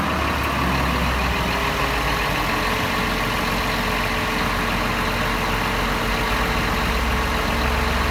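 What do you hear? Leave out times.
Scania R420 truck's diesel engine running to power the loader crane's hydraulics, its speed rising and falling as the crane unfolds.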